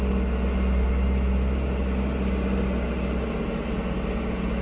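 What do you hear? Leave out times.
A motor vehicle's engine running steadily while driving along a road, a continuous low drone with road noise.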